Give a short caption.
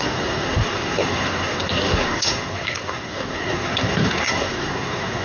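Close-miked chewing and crunching: a person eating spicy Isan young-jackfruit salad by hand.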